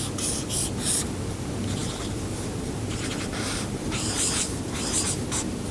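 Marker pen drawing on flip-chart paper: a run of short scratchy strokes, over a steady low hum.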